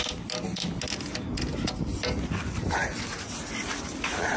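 Light clicks and taps, several in quick succession at first and then a few scattered ones, as a dog leash and its clip are handled at the metal handle of a playground spring rider.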